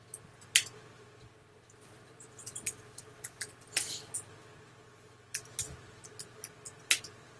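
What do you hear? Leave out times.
Slow, irregular typing on a computer keyboard: single key clicks spaced out at uneven intervals, over a faint steady electrical hum.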